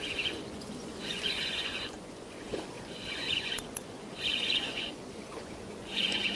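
A songbird singing, repeating short high phrases about once a second, with a couple of faint clicks partway through.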